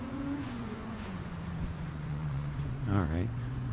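A motor engine running with a steady drone; its pitch drops about a second in and then holds level. A brief voice is heard about three seconds in.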